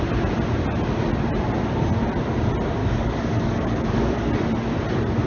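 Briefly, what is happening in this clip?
R160B Siemens subway cars of an N train pulling out of the station and running past close by: a loud, steady rumble and rush of steel wheels on the rails.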